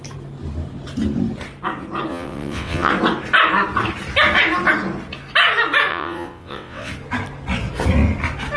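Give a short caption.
Rottweiler puppy and adult Rottweilers play-fighting.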